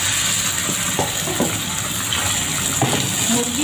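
Raw chicken pieces sizzling steadily in hot oil with fried garlic in a wok as they are added, with a few light knocks along the way.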